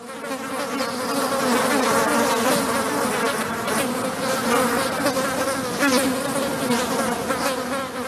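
Many flies buzzing in a dense swarm, fading in from silence a moment in and then holding steady: a recorded insect-swarm intro to a metal track.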